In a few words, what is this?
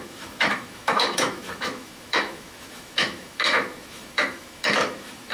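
wrench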